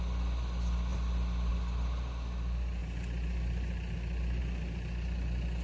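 Diesel engine of a large mobile boat hoist (travel lift) running steadily at idle, a deep, even hum.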